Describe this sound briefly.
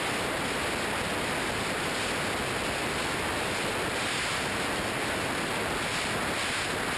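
Airflow rushing over a GoPro mounted on an FPV flying wing in flight: a loud, steady noise without breaks or pitch changes.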